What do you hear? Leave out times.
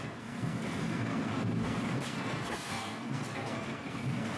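Fully automatic four-cavity PET stretch blow moulding machine running in production. A constant mechanical din is broken by frequent sharp clicks, knocks and short hisses at irregular intervals.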